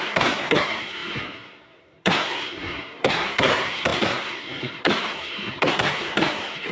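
Rifle fire from several shooters on a firing range: a rapid, irregular string of sharp shots, each ringing out with echo, with one pause of about a second and a half near the start before the firing picks up again.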